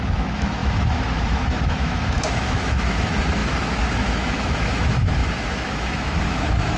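Cassette deck of a Harman HTA-56T cassette amplifier rewinding a tape: the steady whirr of the transport motor and fast-spooling tape, with a light click about two and a half seconds in.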